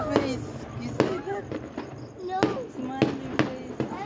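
Fireworks going off: about seven sharp bangs in quick, irregular succession.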